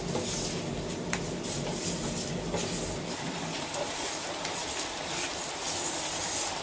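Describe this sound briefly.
Silicone spatula stirring and scraping thick flour-and-ghee paste around a nonstick pan as it roasts on low heat: soft rubbing scrapes with a few light taps.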